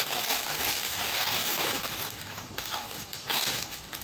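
Brown packing paper rustling and crinkling as stoneware mugs are unwrapped, with a few short knocks, the loudest about three and a half seconds in.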